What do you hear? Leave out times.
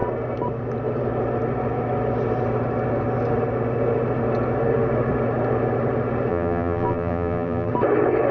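Static and hiss from the speaker of a Uniden HR2510 radio receiving on the 11-meter CB band.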